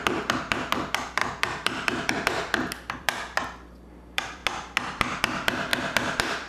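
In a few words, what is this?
chisel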